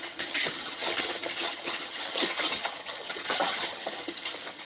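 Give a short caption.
Heavy PVC apron and rubberised clothing rustling, crinkling and creaking as they are handled and put on, with irregular sharp crackles and clicks.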